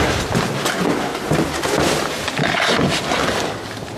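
Footsteps on a stone floor inside a small brick room, about two steps a second.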